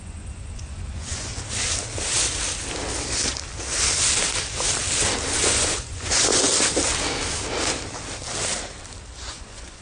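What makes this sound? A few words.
grass rustling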